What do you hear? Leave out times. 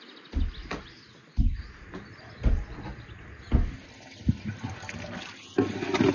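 Scattered sharp knocks and thuds, some from a knife on a wooden cutting board, with a few short bird chirps.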